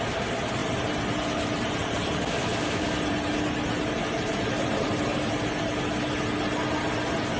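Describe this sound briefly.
Multi-wire paper taping machine running, its taping heads wrapping insulating paper onto flat copper wire for transformer windings: a steady, even machine noise with a constant hum-like tone.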